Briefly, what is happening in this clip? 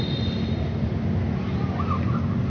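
Steady low rumble of distant city traffic.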